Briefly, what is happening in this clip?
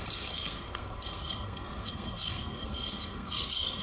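Soft scratching and rustling with a few small clicks: a diameter tape being pulled around a tree trunk and handled against the bark to measure diameter at breast height.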